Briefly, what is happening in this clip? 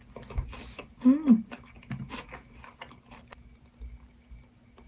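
Scattered soft clicks of a laptop keyboard and trackpad, with a paper sandwich wrapper crinkling in bursts.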